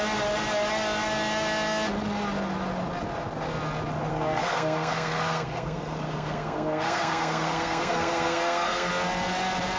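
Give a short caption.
Honda race car's four-cylinder engine heard from inside the cabin under racing load.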